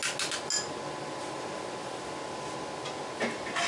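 A utensil scraping and tapping against a stainless steel saucepan, a quick run of about six clinks in the first second, then a few more clatters of kitchenware near the end.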